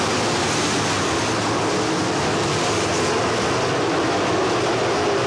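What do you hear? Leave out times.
A field of crate-engine dirt late model race cars running together, their V8 engines making one steady, dense drone.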